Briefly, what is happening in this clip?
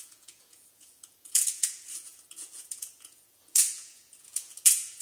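Hand salt grinder being twisted, giving a string of short gritty crunches as the crystals are cracked.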